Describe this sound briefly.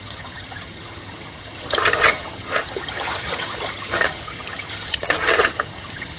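Hot oil sizzling and bubbling steadily in an enamel pot on a portable gas stove, with a few sharper spattering bursts.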